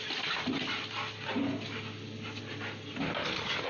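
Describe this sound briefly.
A Rottweiler tussling with a plastic container on concrete: the container scrapes and clatters without a break, with many small knocks and sounds from the dog mixed in.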